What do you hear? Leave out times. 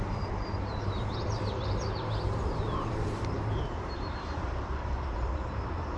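Wind buffeting an open-air microphone, a low rumble that swells in two gusts.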